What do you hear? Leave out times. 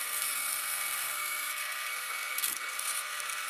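TIG welding arc.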